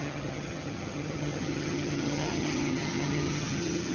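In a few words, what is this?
road traffic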